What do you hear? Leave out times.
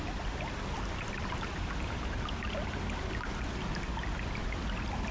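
Steady rush of flowing river water, thick with small splashes and drips, with a low rumble underneath.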